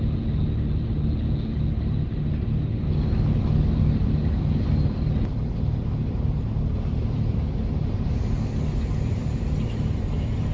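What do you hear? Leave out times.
Tugboat's marine diesel engine running steadily under towing load, a deep unbroken drone with a hum of water churning.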